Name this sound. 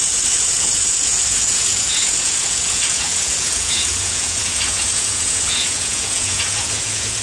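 model train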